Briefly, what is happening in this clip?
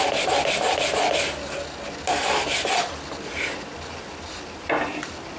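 Shop-built long-based hand router plane cutting wood.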